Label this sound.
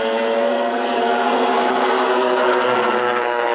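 model airplane engine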